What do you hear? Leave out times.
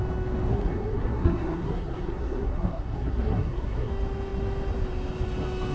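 Honda Africa Twin motorcycle ridden slowly, its engine running steadily under a low rumble of road and wind noise. A steady whine shifts pitch slightly a few times as the speed changes.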